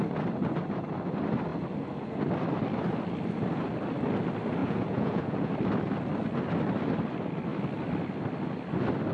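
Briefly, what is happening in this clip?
Wind rushing over the microphone held out of a moving passenger train's window, mixed with the train's running noise; a steady loud rumble with small swings in level.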